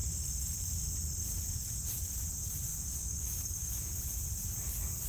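A steady, high-pitched chorus of insects trilling without a break, over a low rumble and a few faint rustles in the grass.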